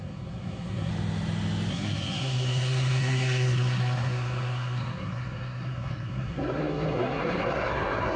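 Union Pacific diesel locomotive's air horn starts sounding a steady multi-note chord near the end, over the low drone of the approaching locomotive engines. About two and a half seconds in, a pickup truck passes close by with a rush of tyre and road noise.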